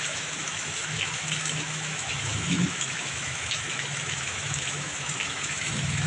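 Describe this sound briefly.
Heavy rain falling, with water streaming off a roof edge: a dense, steady hiss full of small drop taps.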